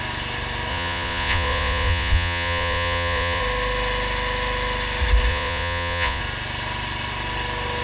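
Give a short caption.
Homemade hydraulic log splitter powered by a Honda GX690 V-twin engine, the engine running steadily with a constant hum while logs crack and split under the wedge.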